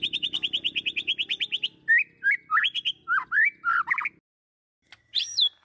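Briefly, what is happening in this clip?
White-rumped shama singing in runs of sharp, quickly repeated sweeping notes.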